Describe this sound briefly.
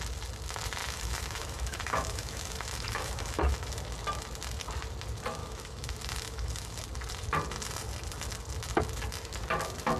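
Wood fire crackling in a camp wood stove, with scattered sharp pops over a steady hiss.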